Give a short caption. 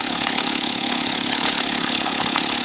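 FoodShield JP290 vacuum sealer's pump running steadily, drawing the air out of a bag, a constant hum with hiss and a few light clicks. Its suction is somewhat weak here because the water-collection cup was not fully seated.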